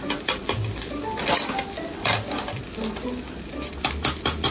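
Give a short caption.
Fried rice sizzling in a wok while a metal wok ladle scrapes and clanks against the pan as the rice is stirred and tossed, with frequent sharp clanks.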